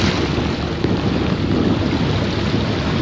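Steady wind noise buffeting the microphone, with a low rumbling wash and no clear single event.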